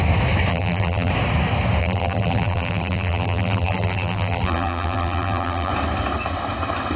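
A motor vehicle's engine rumbling steadily, with road hiss over it.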